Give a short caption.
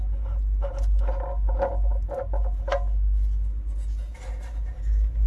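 Scratchy clicks and scrapes of a small rusty nut being turned off a threaded stud by gloved fingers, metal grating on corroded threads.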